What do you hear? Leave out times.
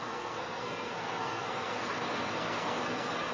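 Diesel engine of a crane lorry running steadily to power its truck-mounted hydraulic crane as it holds and swings a load.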